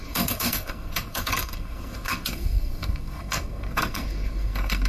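Pioneer KEH-M9300RDS car cassette stereo being handled: a string of sharp plastic clicks and clacks at uneven spacing as its front panel is opened and a cassette is pushed into the tape slot, over a low hum.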